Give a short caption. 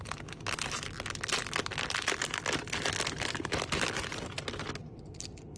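Packaging crinkling and rustling in the hands as unboxed items are handled.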